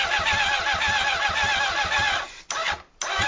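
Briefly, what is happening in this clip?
Honda CB750 four-cylinder engine cranking steadily on its electric starter, with irregular low thumps of some cylinders firing but the engine not catching.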